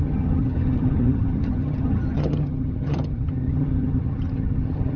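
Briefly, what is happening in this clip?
Bobcat mini excavator's diesel engine running steadily under load, heard from inside the closed cab while the boom and bucket dig.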